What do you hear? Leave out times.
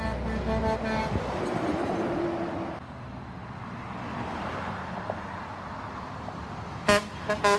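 Loaded dump trucks passing close by, their diesel engines and tyres running, with truck horns sounded in several bursts of short toots.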